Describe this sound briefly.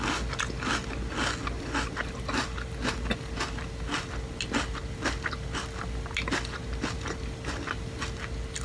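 Close-up chewing of crunchy Fruity Pebbles cereal in milk.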